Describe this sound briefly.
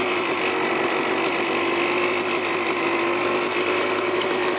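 2001 Honda CR250 two-stroke dirt bike engine running under a rider, revving up and falling back again and again.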